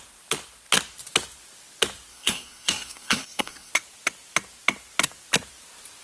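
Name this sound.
hatchet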